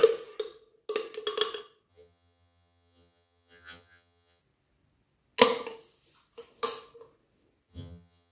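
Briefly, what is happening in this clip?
Metal ice cream scoop scraping through frozen strawberry ice cream and clinking against a glass bowl in several short strokes, with a ringing note from the glass.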